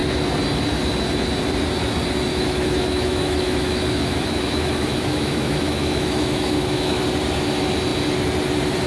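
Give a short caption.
Steady machine drone of an HDPE pipe extrusion line running.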